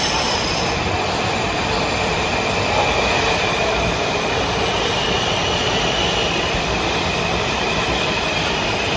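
Washington Metrorail train running along the platform in an underground station: a steady, loud rumble of wheels and traction motors with a thin high wheel squeal over it, echoing under the station's vaulted concrete ceiling.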